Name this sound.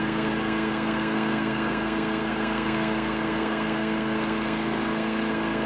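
lawn mower engine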